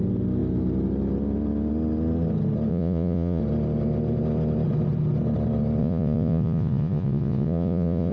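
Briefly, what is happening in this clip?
Motorcycle engine under way, its pitch rising under throttle and dropping back at gear changes, with wind rush on the microphone.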